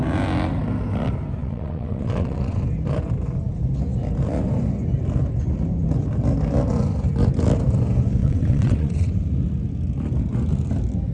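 Motorcycle engines running, a steady low-pitched engine noise with no let-up.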